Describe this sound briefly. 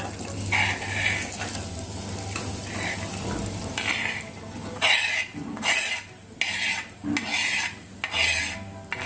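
Butter sizzling as it melts and foams in a stainless steel pot.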